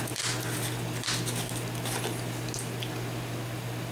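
Plastic screw cap of a Tru-Oil bottle being twisted off and handled: a couple of sharp clicks in the first second and a half, then a faint one, over a steady low hum.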